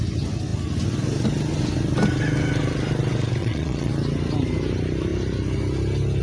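A motor vehicle engine running steadily with a low hum, and a single click about two seconds in.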